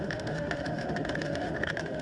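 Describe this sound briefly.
Steady mechanical motor hum with several held tones, picked up underwater, broken by a handful of dull low thumps spread through the stretch.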